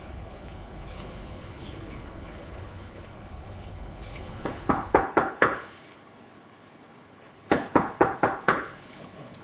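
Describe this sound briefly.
Outdoor ambience with a steady high insect drone and two sharp thuds.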